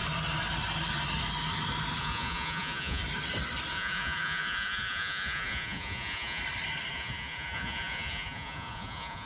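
Small GWR saddle-tank steam locomotive, No. 1340 'Trojan', moving off with its cylinder drain cocks open: a loud, steady hiss of escaping steam that grows fainter over the last few seconds as the engine draws away.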